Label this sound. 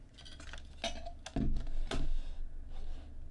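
test probes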